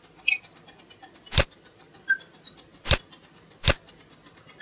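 Three sharp clicks of a computer mouse and keyboard, the last two close together, with faint scattered ticking between them.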